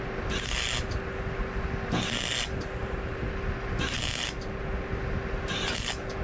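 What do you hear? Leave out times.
Electric arc welding on a broken rake: a steady crackle of the arc.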